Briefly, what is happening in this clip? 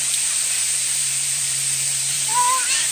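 Steady hiss of a shallow creek running over rock, with a toddler's voice.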